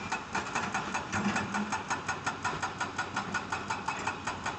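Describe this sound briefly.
Hyundai 210 hydraulic excavator's diesel engine running while the machine digs.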